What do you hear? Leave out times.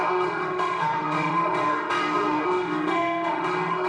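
Scampanotata on a three-bell set in E-flat, bronze church bells cast by De Poli in 1947. The bells hang still while the ringer pulls ropes tied to the clappers, striking them by hand in a fast, continuous rhythm, each stroke ringing on into the next.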